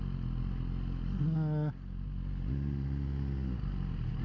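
Suzuki GSX-R1000R's inline-four engine running at low road speed. About one and a half seconds in the revs rise briefly and loudly, then cut off sharply just before two seconds, and the engine settles into a steadier, lower note.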